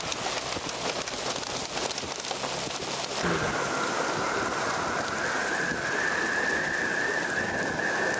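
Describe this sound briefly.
Hail and heavy rain pelting the road and ground in a loud, dense, steady patter.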